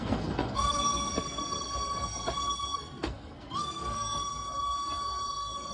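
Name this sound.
steam whistle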